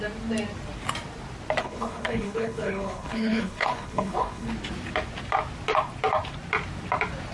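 A spoon clicking and scraping against a clear food container while someone eats: scattered light clicks at first, then a quick run of sharp clicks in the second half. Quiet voices talk underneath.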